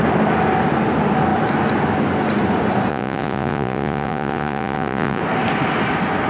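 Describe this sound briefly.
Outdoor tornado warning siren sounding during the monthly test: a steady alert tone held at one pitch.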